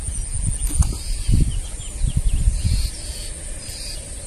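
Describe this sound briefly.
Rural outdoor ambience.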